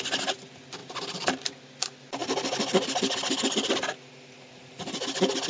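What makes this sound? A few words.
hand saw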